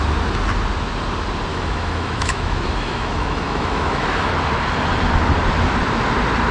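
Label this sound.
wind noise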